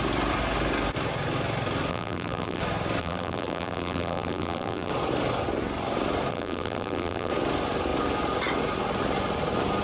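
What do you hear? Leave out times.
The air-cooled single-cylinder engine of a freshly overhauled portable generator, running steadily with an even pulsing beat.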